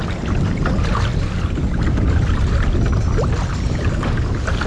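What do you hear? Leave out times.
Wind buffeting the microphone as a low, steady rumble, over water lapping and slapping against the hull of a kayak under way on choppy water, with small scattered splashes and ticks.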